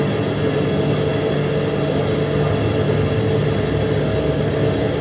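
Electric water-pump motor running dry, with no water in it, giving a steady, noisy hum with a droning tone.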